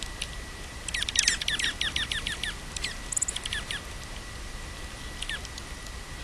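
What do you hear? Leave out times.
Small songbirds calling with short, downward-slurred notes, some single and some in quick runs.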